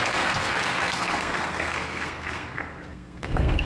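Arena crowd applauding a won point, the clapping slowly dying away, then a single sharp knock about three and a half seconds in.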